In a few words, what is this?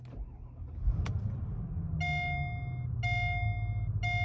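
car engine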